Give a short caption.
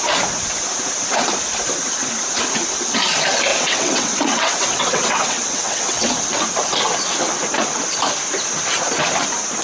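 Asian elephants rummaging in plastic baskets of cut sugarcane with their trunks and eating it: irregular knocks, rustles and crunches, some in quick clusters, over a steady high-pitched hiss.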